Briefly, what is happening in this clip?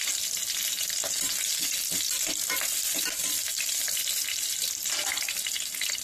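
Hot oil sizzling in a pressure cooker as a South Indian tempering fries: mustard seeds, curry leaves, crushed garlic and green and dried red chillies, with a steady hiss and many small crackling pops.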